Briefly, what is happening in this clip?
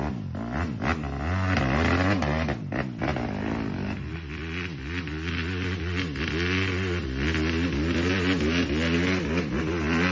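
Kawasaki KMX150 two-stroke dirt bike engine, fitted with an Athena cylinder and a full FMF exhaust, revving hard under load on a steep climb, its pitch rising and falling with constant throttle blips.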